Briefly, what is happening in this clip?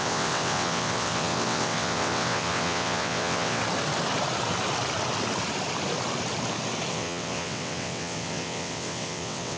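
Rushing water of a small forest waterfall and its cascade over rocks.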